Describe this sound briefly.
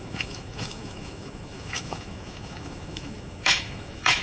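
Irregular sharp knocks and taps from handwork on wood, spaced out with quiet gaps.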